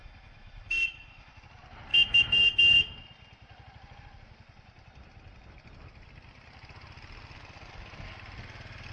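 A vehicle horn sounds one short honk, then about a second later four quick honks in a row. A low engine rumble runs underneath and grows slightly louder near the end.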